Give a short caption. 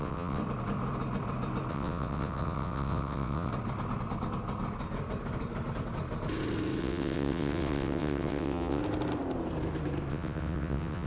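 Yamaha RZ350's freshly rebuilt two-stroke parallel-twin engine running steadily at idle.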